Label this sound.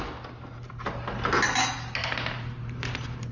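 impact wrench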